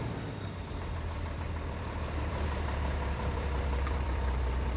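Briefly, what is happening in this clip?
MAN 19.422 truck's diesel engine idling steadily, heard close up in the engine bay with the oil filler open.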